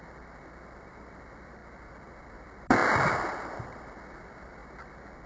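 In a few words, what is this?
pellet gun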